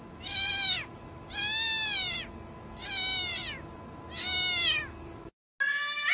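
A cat meowing repeatedly: four long, drawn-out meows, each rising and then falling in pitch, about a second and a half apart. The sound cuts out abruptly near the end.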